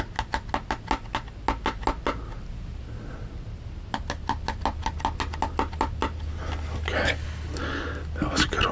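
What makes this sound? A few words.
tapping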